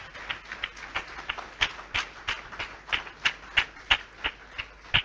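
Church congregation clapping, a haze of many hands with sharp claps standing out in a steady rhythm of about three a second; it cuts off suddenly near the end.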